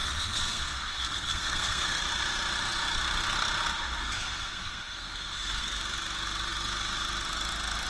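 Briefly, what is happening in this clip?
Go-kart engine running hard through a lap.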